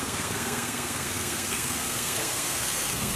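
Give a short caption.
Busy street ambience around a food stall: a steady mix of traffic and engine noise with background voices.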